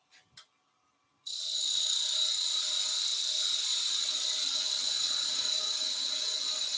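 Parting tool cutting into a small piece of wood spinning on a lathe. It starts suddenly about a second in and carries on as a steady, high-pitched hiss with a whine in it.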